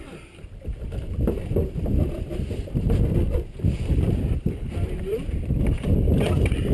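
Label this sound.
wind noise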